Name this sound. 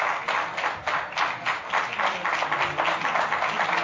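crowd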